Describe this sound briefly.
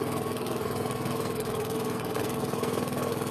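An engine on a motorised outrigger fishing boat running steadily at an even speed, with a constant hum that does not rise or fall.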